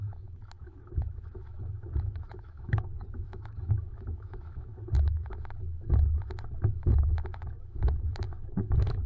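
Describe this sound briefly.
Single-blade paddle strokes driving an outrigger canoe (va'a) at a steady race pace: the blade catches and splashes, and water rushes along the hull over a constant low rumble.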